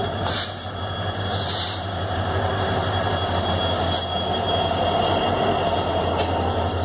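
Arriving express train's locomotive rolling past slowly alongside the platform: a steady low rumble with a few sharp clanks and a brief hiss about one and a half seconds in.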